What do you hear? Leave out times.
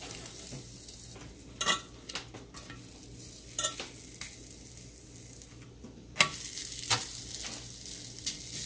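Flour tortilla sizzling faintly in a hot cast-iron grill pan, with a few sharp clicks and taps.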